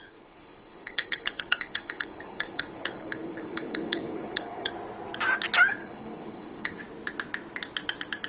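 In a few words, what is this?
cockatiel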